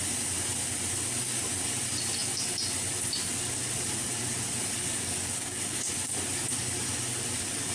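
Steady sizzling hiss of a little cooking oil heating in a stainless steel kadai on a gas stove, with a few light clicks scattered through.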